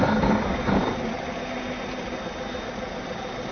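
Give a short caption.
Steady road noise of a moving vehicle heard from inside.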